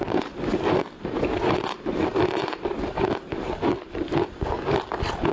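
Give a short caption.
Close-miked biting and chewing of powdery shaved ice: a dense, continuous run of crunches and crackles as mouthful after mouthful is bitten.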